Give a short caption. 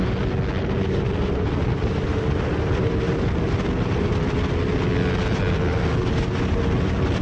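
Motorcycle engine at steady cruising revs, heard from the rider's own bike, under heavy wind rush on the microphone.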